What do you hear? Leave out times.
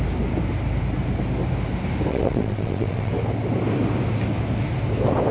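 Low, steady engine drone of ships passing in the strait, with wind rumbling on the microphone.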